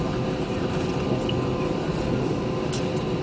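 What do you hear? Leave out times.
Airbus A320 cabin noise while the plane rolls slowly on the ground: a steady hum of the idling jet engines and air conditioning, with a few steady tones in it. A few light clicks or rattles come and go.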